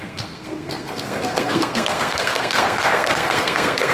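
Many children's footsteps and shuffling as a group walks off together, a quick patter of taps over a rising murmur of rustling and low voices.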